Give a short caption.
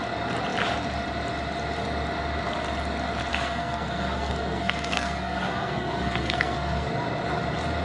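A hand mixing raw chicken pieces with egg, spices and flour in a plastic bowl, with occasional soft wet squishing, over a steady background hum.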